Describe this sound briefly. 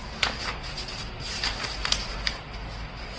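Large paper sheets being turned and leafed through by hand: irregular rustling and crackling, with sharper flaps as each page is flipped over.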